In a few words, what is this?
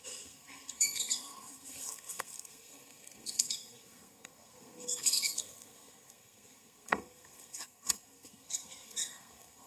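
bird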